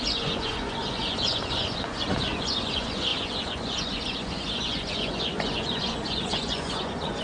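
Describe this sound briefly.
Small birds chirping and chattering continuously in the background.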